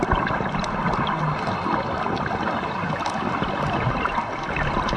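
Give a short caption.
Underwater ambient noise heard through a camera housing.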